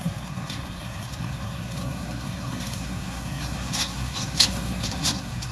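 Hitachi Zaxis 110 excavator's diesel engine running steadily, with a few short sharp cracks and knocks, the loudest of them about three and a half to five seconds in.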